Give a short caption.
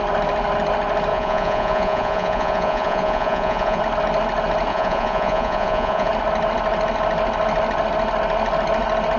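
Panasonic NV-VX3A VHS-C camcorder rewinding a tape: a steady motor whine over a faint mechanical whirr, slowly rising in pitch and getting slightly louder.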